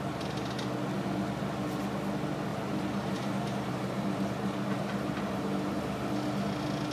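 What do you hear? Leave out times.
Steady hum of ships' diesel engines.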